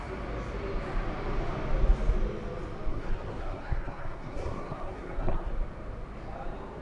Backyard, Frankfurt am Main, Deutschland - backyardtalk
People talking in the backyard, sign of a pleasant summer.